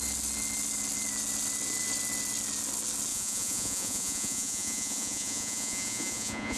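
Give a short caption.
Submerged arc welding rig running.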